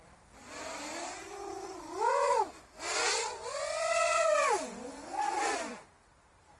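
Quadcopter's T-Motor F80 1900kv motors driving Dalprop 7040 propellers, a whine that rises and falls in pitch with the throttle in several surges, with a brief drop about two and a half seconds in. It fades out about five and a half seconds in.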